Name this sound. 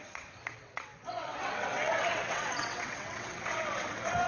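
basketball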